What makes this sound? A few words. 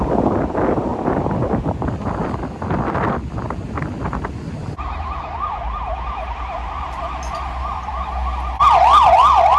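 siren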